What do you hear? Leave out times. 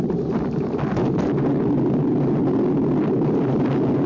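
Loud, steady wind rumble buffeting the microphone of a handlebar-mounted camera on a moving bicycle.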